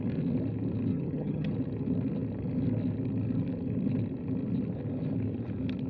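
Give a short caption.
Steady low rumble picked up by a bicycle-mounted camera on a bike climbing slowly up a steep paved road.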